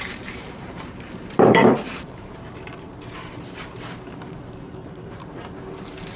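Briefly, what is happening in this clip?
Kitchen handling sounds while making an acorn jelly salad.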